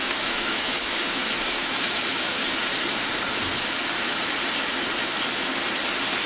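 Beef steaks sizzling steadily as they fry in oil in a square nonstick pan.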